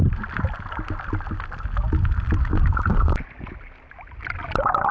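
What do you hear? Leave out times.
Muffled water sloshing and gurgling over an underwater action camera's waterproof housing, with irregular low rumbles as the camera moves through the water.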